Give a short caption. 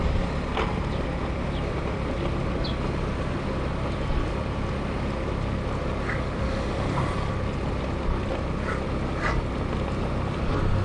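Motorcycle engine running steadily while riding, a low even hum, with a few short knocks along the way.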